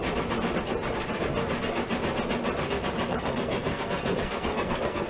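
An 1889 Porter wood-fired steam locomotive working hard up a steep grade, heard from its cab: a steady mix of steam exhaust from the cylinders and wheel-on-rail clatter.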